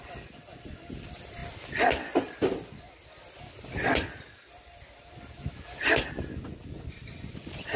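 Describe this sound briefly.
Sledgehammer blows breaking stone blocks by hand.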